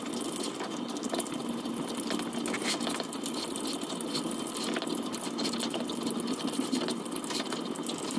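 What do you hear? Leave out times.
Small dog eating wet dog food from a stainless steel bowl: quiet, quick licking and chewing, with many small clicks of tongue and teeth against the metal.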